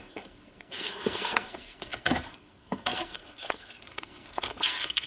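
Cardboard retail box being opened by hand: the lid scraping and the card and a printed leaflet rustling, with several light clicks and taps of card on card.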